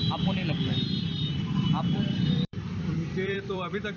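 Street traffic noise: a steady low vehicle-engine rumble with a high steady whine above it and a few brief words. It cuts off abruptly a little over two and a half seconds in, and men's talk follows.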